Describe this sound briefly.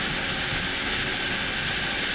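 Arctic Cat snowmobile riding along a trail at a steady cruise: its engine runs with a pitch that rises and falls slightly, under a steady rushing hiss of wind and track, with a few brief knocks.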